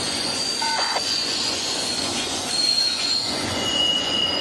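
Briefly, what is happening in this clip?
Double-stack intermodal freight cars rolling past on steel rails with a steady rumble. Wheels squeal in thin, high, drawn-out tones.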